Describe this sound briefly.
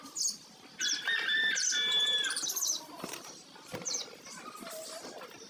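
A flock of budgerigars chirping and chattering.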